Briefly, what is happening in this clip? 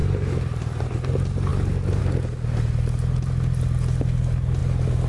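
Toyota 4x4 trucks crawling a rocky trail: engines running at low revs with tyres scraping and clattering over rock.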